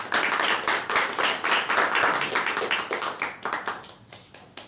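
A small audience applauding: the clapping starts all at once, holds for about three seconds, then thins out to a few scattered claps near the end.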